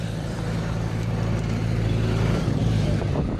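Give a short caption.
A small van-type utility vehicle drives past on a concrete road. Its engine and tyre noise grows louder.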